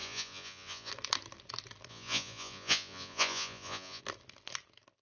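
Freshly lit wood fire in a stove firebox crackling, with many irregular sharp pops and snaps over a faint hiss. The sound cuts off suddenly about five seconds in.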